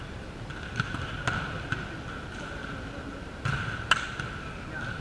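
Volleyballs being hit and bouncing on a sports hall floor during warm-up: scattered sharp smacks, three within the first two seconds and a louder one about four seconds in. A steady faint high tone runs underneath.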